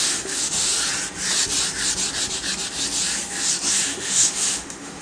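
Whiteboard eraser rubbed back and forth across a whiteboard in quick strokes, wiping off marker writing. The rubbing stops about four and a half seconds in.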